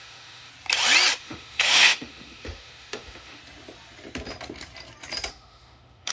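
Einhell cordless impact wrench triggered twice in quick succession, its motor whining up in pitch for about half a second each time. Light clicks and knocks of the tool being handled follow.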